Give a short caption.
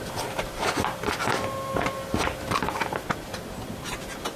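Cubes of butter landing in a frying pan and a wooden spatula knocking and scraping against the pan.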